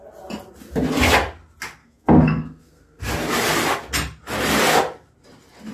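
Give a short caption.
Steel trowel scraping cement tile mortar: scooping it from a metal pan and spreading it on a wall.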